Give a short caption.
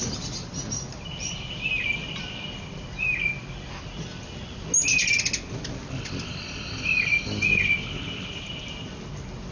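Backyard songbirds calling: repeated short chirps and longer buzzy trills.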